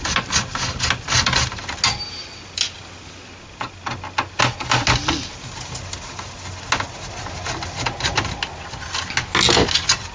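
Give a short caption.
A screwdriver backs out the small screws holding a floppy disk drive in a metal frame, with irregular metallic clicks and scrapes.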